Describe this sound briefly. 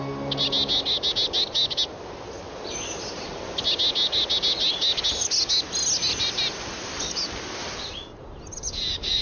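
Songbirds singing at dawn.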